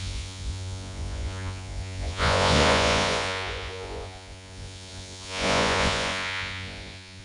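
Small waves washing up onto a pebble beach: a steady surf hiss with two surges about three seconds apart, each rising quickly as the wave breaks and fading away over a couple of seconds.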